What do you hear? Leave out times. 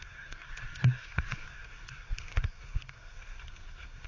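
Mountain bike descending a rough forest trail: steady tyre rumble and wind on the microphone, with frequent knocks and rattles as the bike runs over roots and rocks, and a few louder jolts.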